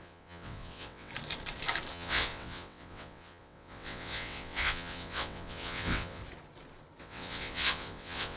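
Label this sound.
card pack wrapper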